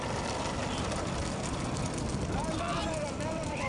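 Dense engine and road noise from a pack of motorcycles running close behind racing bullock carts. Men shout over it from about two and a half seconds in.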